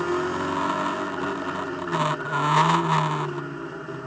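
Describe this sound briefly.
Fiat Seicento Kit Car's small four-cylinder engine heard from inside its stripped race cabin on a tight circuit. It revs up hard through the gears, drops in pitch at each shift, and falls back under braking for the corners, over and over.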